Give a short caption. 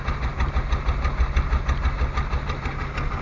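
Small wooden fishing boat's engine running steadily at low revs, a fast even beat of low pulses.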